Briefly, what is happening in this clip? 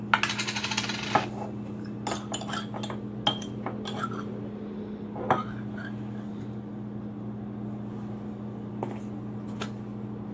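Metal spoon clinking and scraping in a small glass baby-food jar: scattered light clinks.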